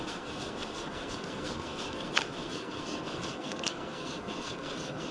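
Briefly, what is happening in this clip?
A small river flowing steadily.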